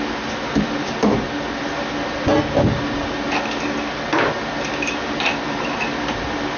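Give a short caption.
A soft-faced dead-blow hammer knocking a workpiece down in a milling-machine vise to seat it.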